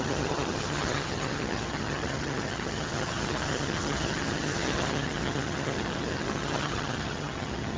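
Steady rush of surf as small waves break and wash up a sandy beach.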